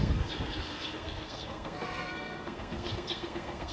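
Outdoor ambience with small birds chirping repeatedly over a low rumble, which is loudest just at the start. A brief steady tone sounds about halfway through.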